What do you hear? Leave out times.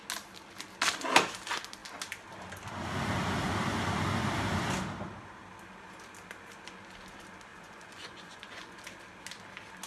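Kitchen handling sounds: a cardboard box opened and a plastic pack of frozen seafood handled and cut open with a knife over a plate, with scattered clicks and knocks of knife, plate and packaging.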